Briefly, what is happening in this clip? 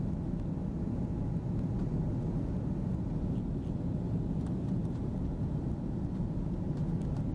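Steady low rumble of an airliner's cabin in flight: engine and airflow noise heard from a window seat, even throughout.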